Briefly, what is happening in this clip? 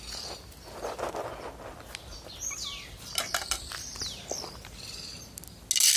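Stray cats meowing again and again, short high calls that rise and fall, as they beg for food.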